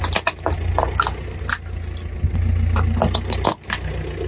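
A car tire slowly rolls over and crushes a small plastic toy figure on asphalt, giving a string of sharp cracks and snaps; two of the loudest come a little past three seconds in. The car's engine idles as a low steady hum underneath.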